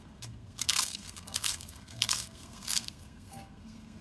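A person biting and chewing crisp food close to the microphone: four loud crunches, about one every two-thirds of a second.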